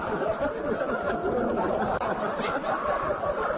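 A group of people laughing hard together, with overlapping voices and chatter.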